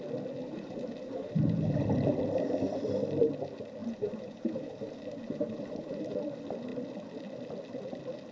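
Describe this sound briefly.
Scuba diver's exhaled bubbles from the regulator, heard underwater.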